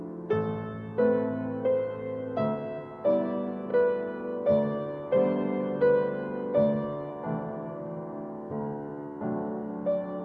Montreal: Saint-Louis-de-Gonzague Church - Saint-Louis-de-Gonzague Church
equipment used: digital recorder, two dynamic microphones and stands
This is a recording of my wife playing the piano for our baby daughter in the church (Reverberant space with arch ceiling). I used ORTF stereo recording techniques with a distance of 140 cm from the sound source.